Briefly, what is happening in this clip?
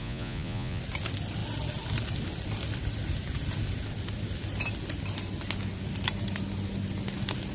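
Chicken feet grilling on a wire rack over charcoal: a faint sizzle with scattered sharp pops and crackles from the fire and dripping marinade.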